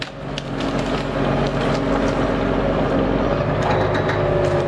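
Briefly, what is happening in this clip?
Tractor-mounted timber crane at work: a diesel engine running steadily under a hydraulic whine, with many sharp cracks and snaps of conifer branches as the grapple grabs and drags felled trees.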